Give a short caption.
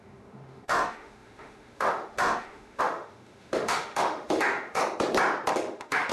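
A slow hand clap that speeds up.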